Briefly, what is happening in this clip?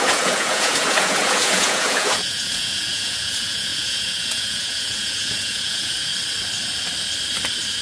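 Trickling, splashing water with scattered small knocks.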